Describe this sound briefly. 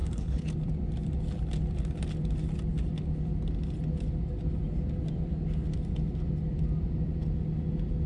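Steady low drone in an Airbus A320neo cabin before takeoff, with the engines running and a few constant hum tones under it; the level holds even with no spool-up.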